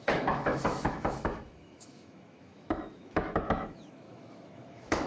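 Knocking on a wooden door: several rounds of quick raps with short pauses between them.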